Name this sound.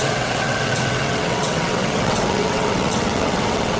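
scooter engine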